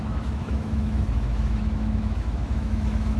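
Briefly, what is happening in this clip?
Fishing boat's engine running steadily with a low hum, under wind and sea noise.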